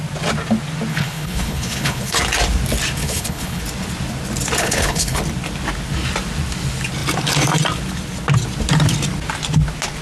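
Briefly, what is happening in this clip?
Kindling burning in a brick wood-fired oven, crackling with irregular sharp snaps as it catches.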